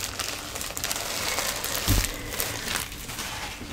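Clear plastic bag crinkling and rustling as skeins of yarn are handled in it, with a low thump about halfway through.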